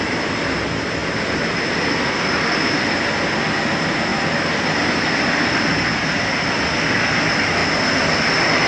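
Steady rumble of idling semi-truck diesel engines, with a thin steady high whine above it.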